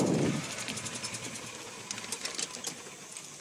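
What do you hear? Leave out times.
Golf cart rolling over the fairway.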